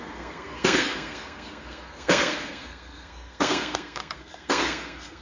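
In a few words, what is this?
fuel filter housing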